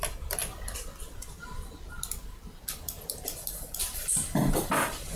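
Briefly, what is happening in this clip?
Computer keyboard clicking and clattering irregularly as it is typed on.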